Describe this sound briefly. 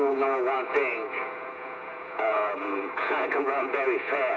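Voices coming through a two-way radio over a steady static hiss, the speech thin and band-limited like a radio transmission.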